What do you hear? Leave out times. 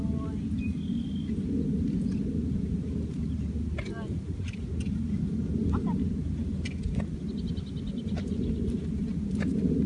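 A horse cantering on a longe line over sand arena footing: soft, muffled hoofbeats under a steady low outdoor rumble, with a few faint bird chirps.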